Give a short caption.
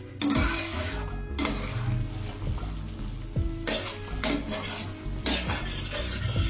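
Spoon stirring food in a hot pan while it sizzles, with repeated clinks and scrapes against the metal.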